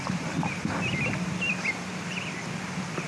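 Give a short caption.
A dog splashing through shallow pond water as it wades in.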